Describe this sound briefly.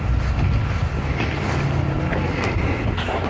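Footsteps of a person walking on concrete, a faint run of uneven steps and scuffs.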